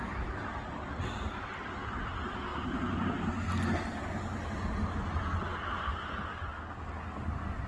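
Steady rumble of road traffic mixed with a freight train of tank and hopper cars rolling past at a distance. A vehicle goes by close about two and a half to three and a half seconds in.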